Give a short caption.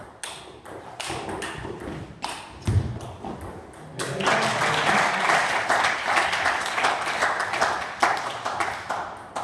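Table tennis rally: the ball clicks sharply off bats and table.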